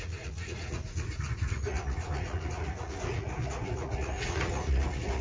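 Wax crayon rubbing on paper as a flower is coloured in, faint, with a couple of soft knocks near the end.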